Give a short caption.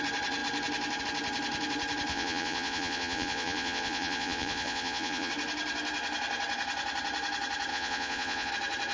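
Electric soybean hull-peeling machine running steadily with a fast, even whirring hum.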